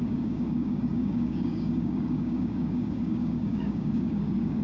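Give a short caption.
Steady low rumble inside the cabin of a Boeing 777-300ER as it taxis slowly, its GE90 engines at low taxi thrust.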